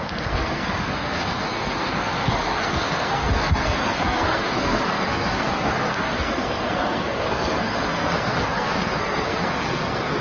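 Shallow woodland creek flowing over rocks: a steady rushing, with a soft thump about three and a half seconds in.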